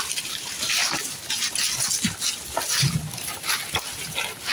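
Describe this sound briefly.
Goat kids browsing fresh leafy branches.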